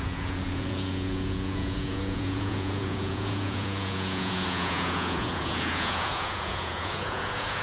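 Several small turbojet engines on a jet-powered car running together: a loud, steady rushing noise with a thin high whine that slowly sinks in pitch. The rushing swells a little past the middle.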